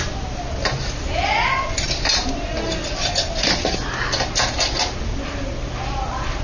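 Light metallic clicks and taps from a hand handling a brass puja plate and small utensils, a handful of separate knocks spread over a few seconds.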